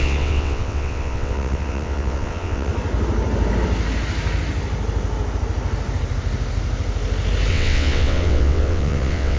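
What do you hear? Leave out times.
Auto-rickshaw's small engine running steadily on the move.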